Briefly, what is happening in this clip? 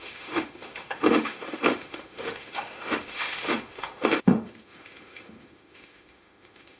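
Teeth biting and cracking a thin, hollow slab of clear ice with water frozen inside.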